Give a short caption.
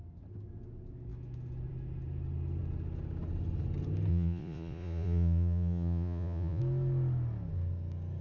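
Turbocharged V8 of a 2003 Ford F-150 pickup accelerating hard at full throttle, heard from inside the cab.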